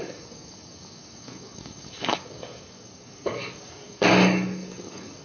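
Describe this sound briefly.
A cardboard phone box being cut open with a knife blade at its taped edge and handled, with several sharp knocks and thumps against the box.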